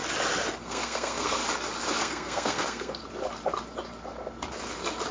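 A person chewing crispy fried chicken wings close to the microphone, an irregular run of crunching and small mouth clicks.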